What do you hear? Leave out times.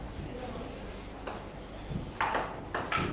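Table tennis rally.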